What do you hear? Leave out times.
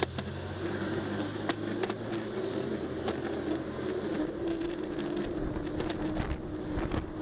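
A mountain bike ridden steadily on a road, with a steady tyre hum and frequent sharp clicks and rattles from the bike and its camera mount.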